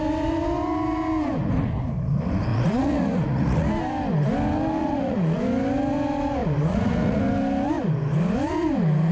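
Brushless motors and propellers of a KISS-equipped Alien 5-inch FPV racing quad in flight: a buzzing whine that swoops up and down in pitch about once a second as the throttle is punched and chopped through turns.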